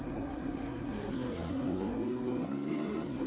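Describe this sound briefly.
Small youth dirt bike engines revving up and down again and again as the riders accelerate and ease off on a snowy ice track.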